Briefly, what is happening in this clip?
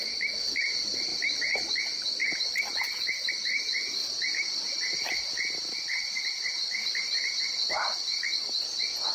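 Forest insects such as crickets trilling steadily at a high pitch.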